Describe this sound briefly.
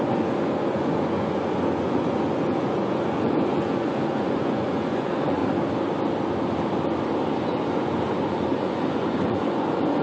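Steady road and tyre noise inside a moving car's cabin, with a faint even drone under it.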